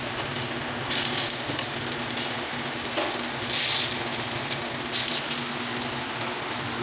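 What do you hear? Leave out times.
Banana slices frying in oil in a wide metal pan: a steady sizzle that swells in short spurts as pieces are turned, with a couple of sharp clicks of metal tongs against the pan.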